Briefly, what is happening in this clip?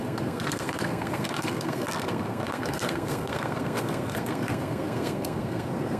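Plastic resealable zipper bag crinkling and rustling as gloved hands slide a tissue-wrapped plate into it, with many irregular sharp crackles.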